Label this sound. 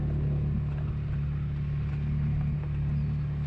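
vehicle engine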